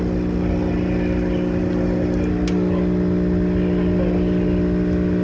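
Steady low mechanical hum made of several constant tones over a low rumble, with a single faint tick about two and a half seconds in.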